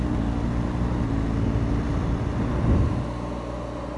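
BMW R1200GS Adventure's boxer-twin engine running steadily under way, with wind and road noise. The engine note softens slightly about three seconds in.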